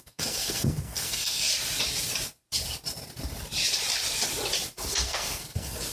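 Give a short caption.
Paper rustling and phone-handling noise as envelopes and stamp sheets are moved about.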